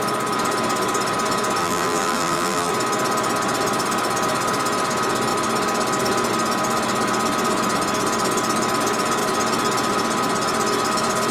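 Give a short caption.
Metal lathe running steadily as it machines an aftermarket Stihl MS 660 chainsaw cylinder held in the chuck, a continuous mechanical noise with a constant high tone.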